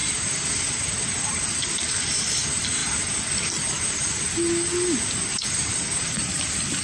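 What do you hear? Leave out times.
Hands peeling the skin off a red dragon fruit.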